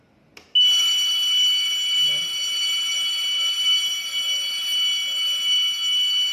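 Fire alarm sounder set off by the Evacuate button on a conventional fire alarm control panel during a functional test: a click, then about a second and a half in a loud, steady, high-pitched alarm tone that holds unbroken until it is silenced near the end.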